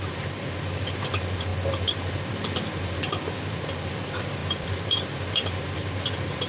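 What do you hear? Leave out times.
A metal spoon scraping and clinking inside a nearly empty glass jar, in irregular sharp ticks.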